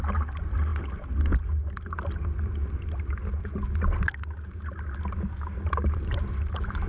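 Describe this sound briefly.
Wind buffeting a mast-mounted GoPro's microphone as a low, steady rumble, with water splashing and spray hitting the camera.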